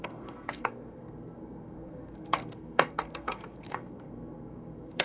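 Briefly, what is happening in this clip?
Painted segmented wooden toy snake flexed by hand, its wooden segments clicking and clacking against one another in irregular little clusters.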